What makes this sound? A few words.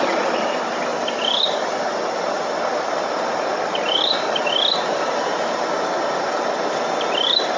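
car engine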